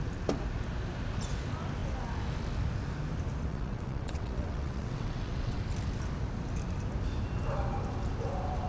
Cianjhen District, Kaohsiung - Afternoon
in the Small community park, Sony PCM D50
高雄市 (Kaohsiung City), 中華民國, 5 April 2012, 14:41